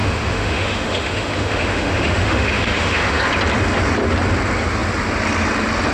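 Low, steady rumble of a distant electric-locomotive-hauled train approaching along the track, with a few short high chirps about a second to two and a half seconds in.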